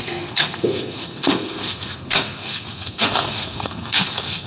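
Hoe blade chopping and scraping through a fairly dry cement mortar mix in regular strokes, about one a second, five in all.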